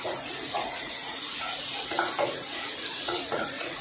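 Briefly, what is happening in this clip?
Chopped garlic sizzling steadily in hot ghee with cumin seeds in a nonstick kadai, tempering for palak paneer. A wooden spatula scrapes and knocks against the pan now and then as it is stirred.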